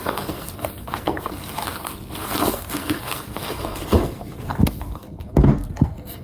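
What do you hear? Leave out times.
Parcel wrapping crinkling and rustling as it is handled and cut open with scissors, with scattered snips and clicks.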